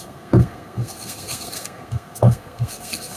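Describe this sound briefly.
Foam ink-blending tool rubbing and swishing ink through a stencil onto paper.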